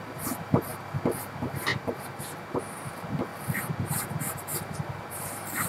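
Pencil scratching faintly on paper in many short strokes as an outline is drawn over.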